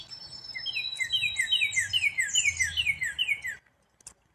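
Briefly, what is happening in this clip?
Small songbirds calling repeatedly, in a series of phrases of quick repeated high notes with short gaps between them.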